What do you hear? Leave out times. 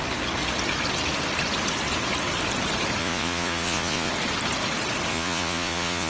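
Water running steadily, an even rushing splash with no breaks, as from an inflow or aeration splashing into a goldfish tank.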